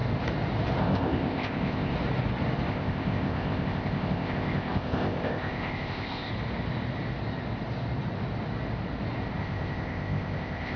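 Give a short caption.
Shinkansen bullet train heard from inside the passenger cabin while running at speed: a steady low rumble of wheels and track with a faint, steady high tone over it.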